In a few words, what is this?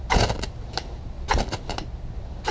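ferro rod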